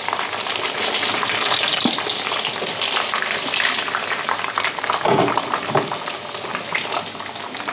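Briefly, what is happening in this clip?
Hot oil sizzling and crackling in a frying pan around chicken nuggets, slowly fading with the stove just switched off.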